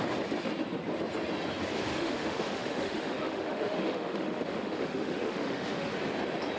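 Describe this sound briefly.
Freight train passing.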